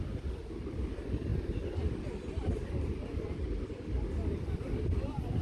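Wind buffeting the microphone as a steady low rumble, with faint chatter of other beachgoers in the background.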